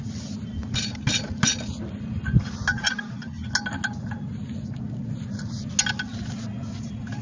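A steel spanner clinking and clanking against the bolts and housing of a clutch pressure plate as the bolts are undone, in scattered sharp metallic clinks, heaviest about one and a half and two and a half seconds in, over a steady low hum.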